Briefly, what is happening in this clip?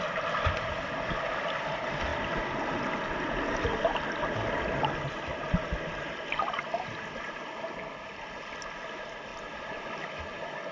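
Swimming pool heard underwater: a steady, muffled hum with a few held tones.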